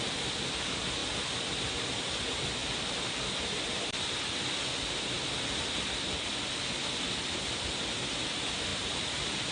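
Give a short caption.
Waterfall pouring steadily: a constant, even rush of falling water that does not change.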